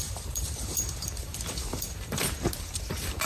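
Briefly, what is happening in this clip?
Footsteps of a person and a dog crunching and rustling through dry fallen leaves.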